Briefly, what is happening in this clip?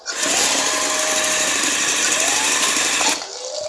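LEGO BOOST electric motors whirring and their gears and tracks rattling as the tracked LEGO vehicle drives.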